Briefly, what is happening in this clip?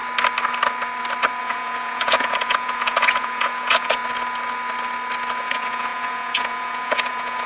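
Tools and wooden pieces being handled on a workbench.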